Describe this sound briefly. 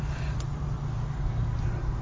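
A steady low rumble of background noise with a few faint, light clicks scattered through it.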